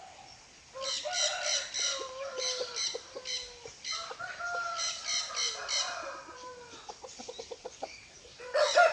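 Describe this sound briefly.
Aseel rooster crowing several times, with clucking between the crows.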